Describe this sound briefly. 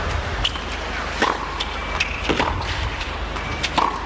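Tennis rally on a hard court: sharp pocks of the ball off the rackets.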